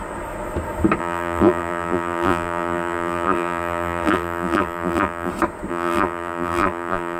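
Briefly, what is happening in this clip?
Kitchen knife chopping zucchini on a wooden cutting board.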